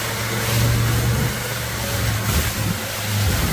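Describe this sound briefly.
Suzuki 150 hp outboard motor running steadily under load while towing, a strong low drone over the rush of its churning wake.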